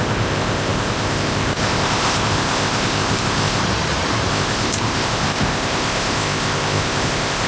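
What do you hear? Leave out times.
A steady, even rushing noise with a few faint ticks, broken by brief dropouts.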